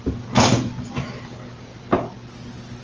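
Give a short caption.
Marker pen writing on paper.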